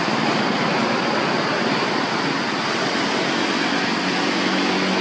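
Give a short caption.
Steady rushing background noise.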